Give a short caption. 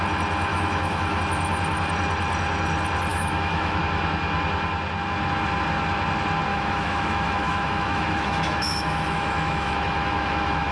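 Harrison lathe running under power with a steady mechanical whine over a low hum, its spindle turning a 12 mm stainless bar that is being drilled from the tailstock.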